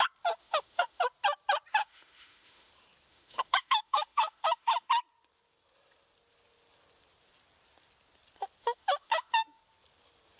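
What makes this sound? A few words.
turkey call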